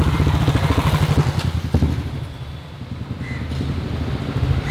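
A motorcycle engine running as the bike rides past, with a rapid low pulsing exhaust beat. It fades away about halfway through, leaving quieter background with a few short high chirps.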